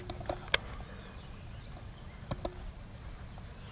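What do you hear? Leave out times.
Handling noise: scattered sharp clicks and knocks.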